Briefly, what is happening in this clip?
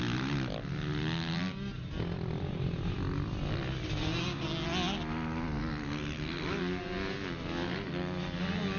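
Motocross dirt bike engine revving as it is ridden, its pitch rising and falling again and again with the throttle and gear changes.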